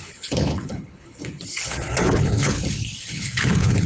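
A few scattered knocks and bumps from movement in a small room, the loudest about two seconds in and near the end.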